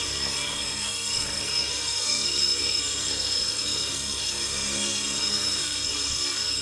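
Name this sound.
RC helicopter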